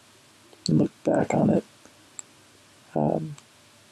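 A man's voice in three brief murmured sounds, with a faint click or two between them; otherwise near silence.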